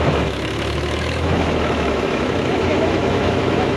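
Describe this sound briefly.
Sonalika tractor's diesel engine running steadily.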